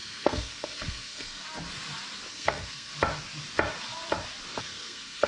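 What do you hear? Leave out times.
Chef's knife slicing a green bell pepper into chunky strips on a wooden cutting board: an irregular run of short knife taps against the board. Under it, the steady sizzle of chicken searing in a pan.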